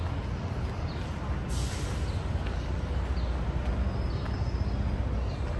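Outdoor city ambience: a steady low rumble, with a few faint bird chirps.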